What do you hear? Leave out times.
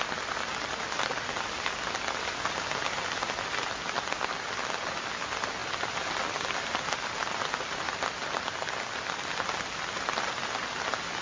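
Steady rain falling, a dense, even patter of countless drops.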